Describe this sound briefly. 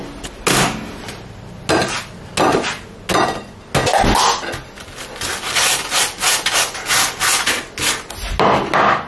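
Knife spreading butter on toast.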